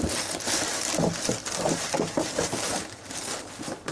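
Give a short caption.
Cardboard shipping box and crumpled packing paper rustling and crinkling as the contents are pulled out by hand, with light knocks and scrapes against the box.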